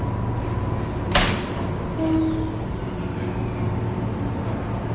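Electric commuter train standing at the platform with a steady low hum. A short, sharp hiss comes a little over a second in, and a brief low beep about two seconds in.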